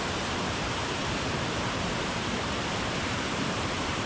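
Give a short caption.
Mountain stream rushing over boulders and small cascades, a steady rush of water.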